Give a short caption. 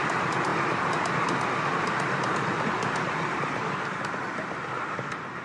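Miniature railway passenger carriages rolling past on the track, their wheels rumbling and clicking on the rails.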